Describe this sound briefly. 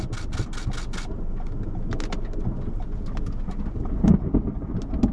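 Thunder rumbling from a supercell thunderstorm.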